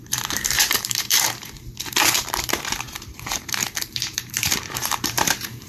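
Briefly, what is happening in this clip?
Foil wrapper of a hockey card pack crinkling and tearing as it is ripped open by hand.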